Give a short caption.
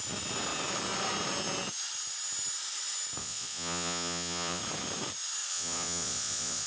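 Electric angle grinder whining at full speed and grinding the head of an old engine valve in several passes, shaping it into a valve seat cutter.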